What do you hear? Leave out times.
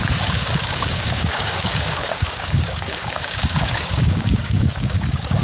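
A dense shoal of rohu splashing and thrashing at the pond surface in a feeding frenzy, a continuous uneven churning and slapping of water.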